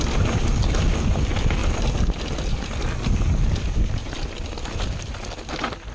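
Wind buffeting the camera's microphone over a mountain bike rattling down a rough trail of stones and roots, with many sharp clicks and knocks from the bike. The sound drops in level about one and a half seconds in, then fades away.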